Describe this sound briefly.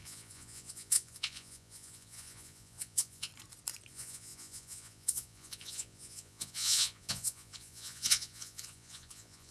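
Dry, papery preserved rose petals crinkling and rustling as they are handled, pulled open and pressed into place.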